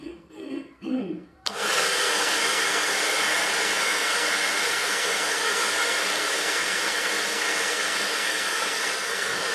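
Handheld hair dryer switched on abruptly about one and a half seconds in and blowing steadily and loudly, with a faint high tone over the rush of air.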